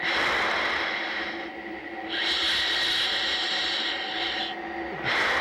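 A pilot breathing into an oxygen-mask microphone on the cockpit hot mic: slow breaths in and out, each lasting one to two seconds, over a steady electrical hum.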